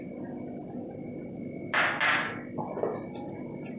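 Two quick clattering knocks of glass and steel kitchenware being set down and handled about two seconds in, followed by a softer knock, over quiet room tone.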